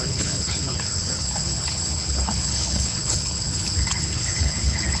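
Steady drone of insects, crickets or cicadas, holding two even high tones without a break, over a low rumble.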